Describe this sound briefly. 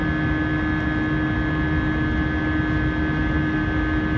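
Airbus A320's IAE V2500 turbofan engines at climb power after takeoff, heard inside the cabin beside the wing: a steady rush of engine and air noise with a constant low hum and a higher whine, unchanging.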